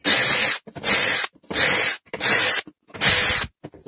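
DeWalt cordless drill boring five shelf-pin holes in quick succession through a Kreg shelf pin jig into OSB board, the bit stopped at set depth by a depth stop. Each hole is a short burst of about half a second, with brief pauses between as the drill moves from hole to hole.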